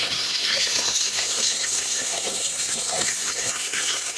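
Small waterfall splashing down a narrow cleft between rocks into a shallow pool: a steady rush of falling water.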